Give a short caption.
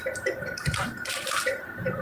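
Plastic windmill cube being turned by hand, its pieces clicking and clacking irregularly with each turn, over a faint steady hum.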